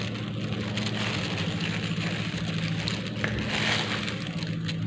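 Wet flour batter squelching and a thin plastic glove crinkling as an egg is coated by hand and spoon: a faint crackly patter that is busiest a little after halfway. A steady low hum runs under it.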